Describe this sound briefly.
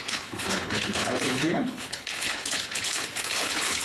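Rapid, irregular clicking and crinkling of small plastic items being handled, like packaging being worked open.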